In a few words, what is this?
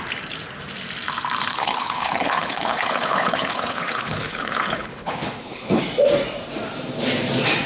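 coffee pouring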